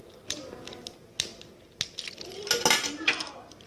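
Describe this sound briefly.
Toy train and its small parts being handled and worked with a screwdriver over a glass tabletop.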